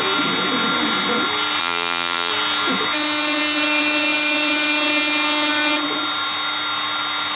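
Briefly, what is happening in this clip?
Shapeoko CNC router milling a wave relief into wood: the spindle and cutter give a steady whine.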